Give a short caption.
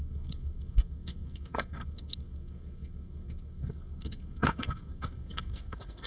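Small metal screws and RC car chassis parts clicking and clinking as they are handled and fitted by hand.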